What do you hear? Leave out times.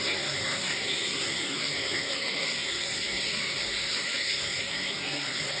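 Pressure washer running steadily, its motor and pump holding one even pitch under the hiss of the spray.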